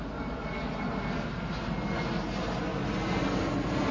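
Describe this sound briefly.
Twin-engine jet airliner flying low overhead: steady jet engine noise with a faint high whine, slowly growing louder.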